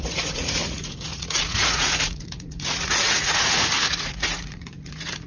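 Clear plastic packaging bag crinkling as it is pulled off a newly unboxed part, in irregular rustling bursts, loudest around the middle.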